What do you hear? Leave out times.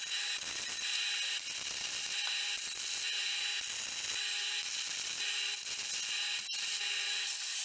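Electric drill boring through a steel tube held in a bench vise.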